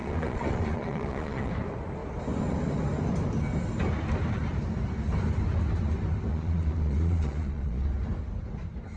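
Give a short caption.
1928 Kawasaki-built wooden tram with nose-suspended traction motors running on its line.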